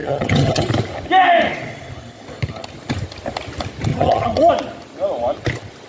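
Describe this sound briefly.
Players' voices calling out on an open court.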